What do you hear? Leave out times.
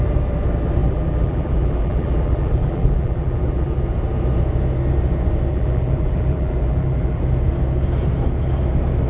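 Volvo B7TL double-decker bus driving, heard from inside on the upper deck: a steady low running rumble from the diesel engine and drivetrain, with a whine that holds a level pitch over it.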